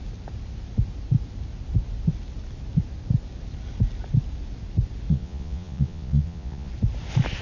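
Soft low thumps in close pairs about once a second, a heartbeat rhythm, starting about half a second in over a low steady hum, with a rustle near the end.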